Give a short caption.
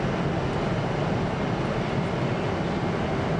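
Steady cabin noise of a Boeing 747-8 airliner in cruise: a deep, even rush of airflow and engine drone, with a few faint clicks.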